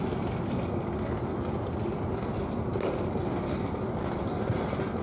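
A single sharp crack of a pitched baseball striking, about three seconds in, over a steady hum of distant traffic.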